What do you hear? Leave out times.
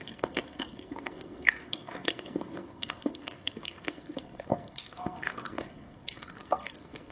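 Close-miked chewing and eating of spicy seafood noodle soft tofu stew, with many short wet mouth clicks and smacks. There are denser, louder stretches of eating a few times.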